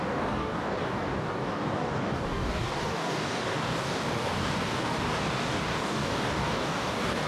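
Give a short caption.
Water rushing over a river weir: a steady, even rush of white water.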